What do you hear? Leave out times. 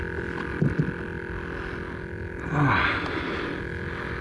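Steady hum with a few sharp knocks and thumps against a plastic fishing kayak as a fish is brought in and netted.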